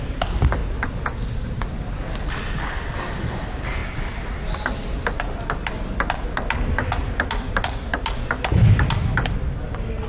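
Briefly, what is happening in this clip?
Table tennis ball being hit back and forth in a warm-up rally, sharp clicks off the paddles and the table. There are two spells of quick, uneven hits with a short pause between them.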